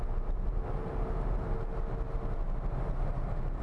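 Cabin sound of a 1991 Subaru Sambar Dias2 supercharged kei van accelerating through its CVT with the engine held near 4000 rpm, over heavy low road and wind rumble from the open sky roof. A steady whine runs along with it and drops out about two and a half seconds in.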